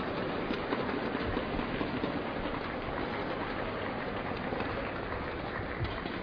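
Steady crowd noise of a badminton arena audience between rallies, with a few faint clicks.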